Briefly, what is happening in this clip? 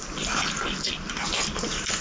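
A person chewing food close to the microphone: irregular crunches and small wet mouth clicks.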